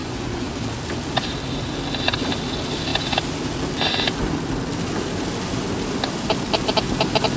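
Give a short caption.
A car driving slowly in the rain, heard from inside the cabin.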